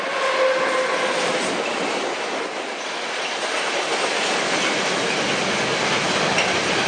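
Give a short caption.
A train passing over the level crossing.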